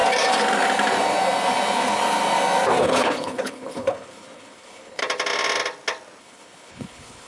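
Electric hydraulic pump of an electric tractor's front loader whining steadily as it drives the loader cylinders, then cutting off about two and a half seconds in. After it stops come a knock, a brief rushing sound and a click as the bucket comes down.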